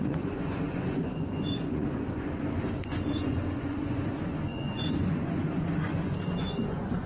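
Fujitec traction elevator car in travel, heard from inside the cab: a steady low hum and rumble of the ride, with one sharp click about three seconds in.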